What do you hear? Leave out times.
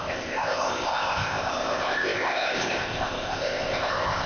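Many overlapping voices in a large hall: a continuous babble of chatter and calls with no single clear speaker.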